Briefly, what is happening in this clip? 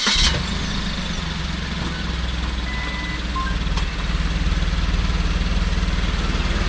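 A thump.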